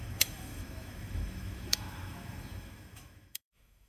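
Two sharp clicks about a second and a half apart over a low background rumble, then a third click near the end, after which the sound drops to near silence.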